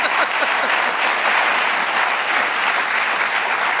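Studio audience applauding, a steady even clapping that keeps up at one level.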